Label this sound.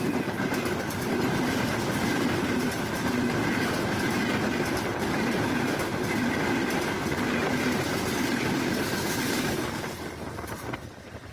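train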